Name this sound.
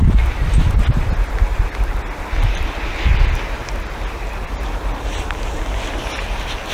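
wind noise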